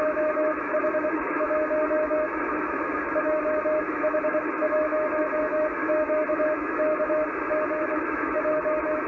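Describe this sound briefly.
ICOM IC-746 shortwave transceiver receiving Morse code: a keyed tone of dots and dashes over receiver hiss, heard muffled through the narrow 500 Hz CW filter.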